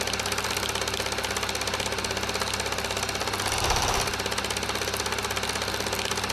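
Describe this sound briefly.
Film projector running: a faint, steady, rapid mechanical clatter.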